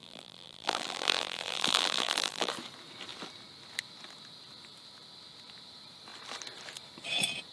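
Crinkling and rustling of a Mountain House freeze-dried meal pouch being handled, loudest for about two seconds near the start, with a few light clicks and a short crinkle near the end. A steady high-pitched drone runs behind it.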